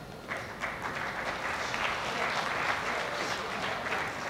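Audience applauding, starting suddenly about half a second in and building over the next second or so into steady clapping.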